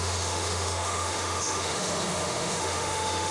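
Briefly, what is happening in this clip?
Water running steadily in a tiled shower, with small splashes and drips over a steady low hum.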